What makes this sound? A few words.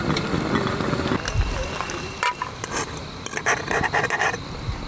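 camp stove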